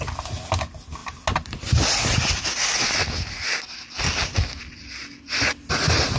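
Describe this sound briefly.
Handling noise: irregular rustling with scattered light knocks and clicks.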